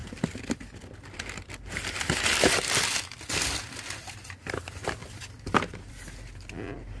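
Rustling and crinkling of packing paper, with small cardboard product boxes sliding and clicking against each other as they are handled inside a shipping carton. The rustle is heaviest about two and a half seconds in, and a few sharp taps follow.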